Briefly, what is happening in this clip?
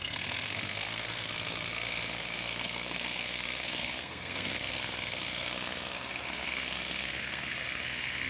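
Two farm tractors' diesel engines, a Massey Ferguson 240 and a green tractor, running hard under heavy load as they pull against each other on a chain, with the rear tyres spinning in loose dirt. The sound is a steady, continuous engine drone.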